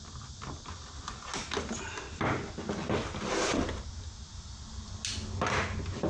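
Handling noises from unboxing: a cardboard box and packaging being moved and tools set down and picked up on a wooden table, giving scattered clicks and knocks about a second apart. There is one brief high scrape a little past halfway.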